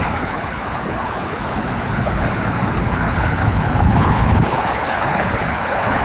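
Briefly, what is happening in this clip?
City street noise of traffic going by.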